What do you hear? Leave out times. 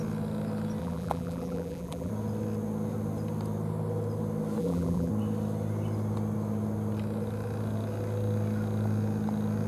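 Steady low engine hum.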